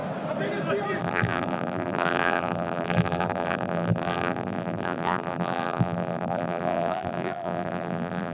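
Football players shouting and calling to one another on the pitch, with occasional thuds of the ball being kicked, in an empty stadium with no crowd noise.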